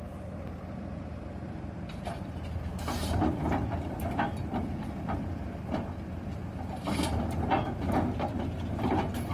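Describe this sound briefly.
Ruston-Bucyrus 30RB crawler dragline's engine running steadily while its crawler tracks clank, knock and squeal as the machine drives down off a lowboy trailer.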